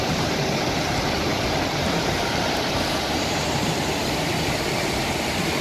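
Waterfall in full monsoon flood: a steady, loud rush of falling water, cutting off abruptly at the very end.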